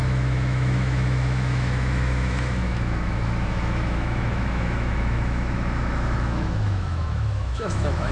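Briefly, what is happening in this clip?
Passenger ferry's engine running steadily under way, with water rushing along the hull.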